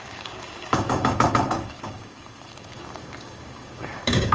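Hot water being poured into a stainless steel stew pot, followed by a quick run of metal clatters about a second in as the ladle and pot knock together, and a ringing metal clank near the end. A low sizzle of the cooking vegetables runs underneath.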